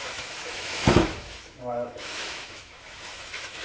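Plastic grocery bag rustling and crinkling as items are pulled out of it, with a single sharp thump about a second in.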